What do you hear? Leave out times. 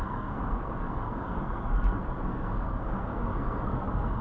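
A car's engine and tyre noise heard from inside the cabin while driving, a steady low rumble with the rush of traffic.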